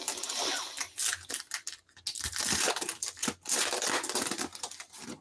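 Foil wrapper of a Bowman Sapphire trading-card pack crinkling and tearing as it is opened by hand, in uneven crackles. The loudest crackle comes about three and a half seconds in.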